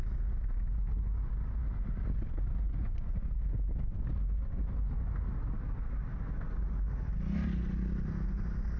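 Steady low rumble of road and engine noise heard from inside a moving car. A short pitched sound, under a second long, comes about seven seconds in.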